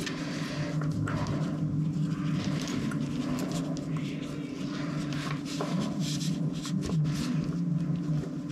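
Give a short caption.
Paracord rustling and sliding under the fingers as the cords are pushed through a tight gap in the woven collar, with scattered small clicks and taps. A steady low hum runs underneath.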